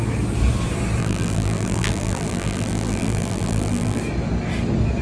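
Steady low rumble and hum of diner room noise, with a sharp click about two seconds in and a louder short clatter near the end.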